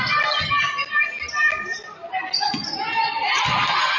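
A basketball bouncing on a hardwood gym floor during play, a few dull thumps, with players' and spectators' voices echoing in the large gym and growing louder near the end.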